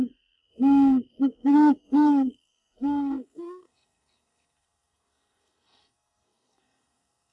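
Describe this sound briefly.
A series of short, loud owl hoots, most in quick pairs, over a faint steady high tone.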